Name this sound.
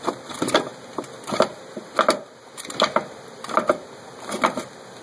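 mouse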